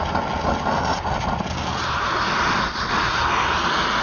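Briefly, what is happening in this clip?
Multiplaz 3500 plasma welder torch running steadily with a loud hissing rush as it welds a mild-steel plate onto a cast-iron band saw arm.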